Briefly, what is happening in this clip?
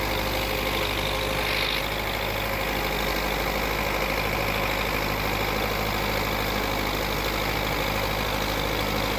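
Belarus MTZ 510 tractor's diesel engine running steadily under load while it drives a super seeder.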